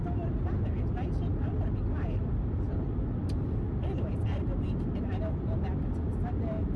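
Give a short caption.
Loud, steady road and engine noise inside a moving car's cabin, with a woman's voice talking faintly over it.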